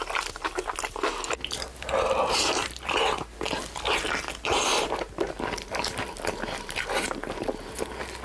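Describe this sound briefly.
Close-miked eating of fried chicken: crunchy bites and chewing, a dense run of irregular crackles and clicks with no breaks.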